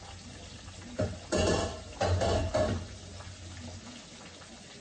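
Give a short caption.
Water running and splashing in a kitchen sink as boiled potatoes are drained in a colander.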